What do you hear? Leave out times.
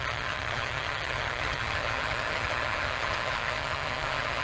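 New Holland T6050 tractor's diesel engine running steadily under load while pulling a plough through the soil.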